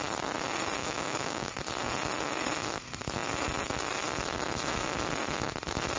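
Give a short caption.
MIG welding arc with solid steel wire, running continuously as a bead is laid in the horizontal position.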